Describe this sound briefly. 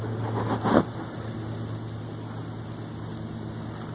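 Steady low hum with faint background noise.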